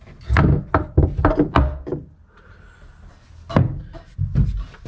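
Hammer blows knocking against a wall, a quick run of about six in the first two seconds, then a pause and a few more, the loudest a little under four seconds in.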